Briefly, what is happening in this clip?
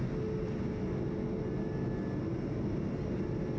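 Steady airport apron noise from parked jet airliners and ground equipment: a continuous drone with a thin high whine running through it, typical of an airliner's auxiliary power unit.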